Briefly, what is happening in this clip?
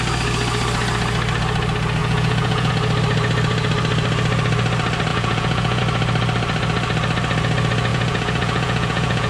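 Pontiac Trans Am's LS1 V8 idling with the transmission off and the bare flywheel spinning, a steady knock in the running. The knock is still there with a new pilot bearing fitted, and the owner takes it for a rod knock in the number 8 cylinder, quieter than most rod knocks he has heard.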